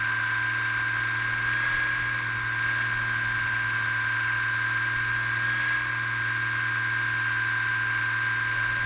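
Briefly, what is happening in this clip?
Radio-controlled Hurricane model plane's motor spinning up on the ground.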